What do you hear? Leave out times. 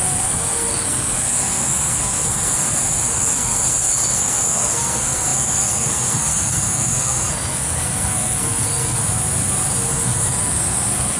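A dense chorus of insects shrilling steadily at a high pitch, over a low steady rumble.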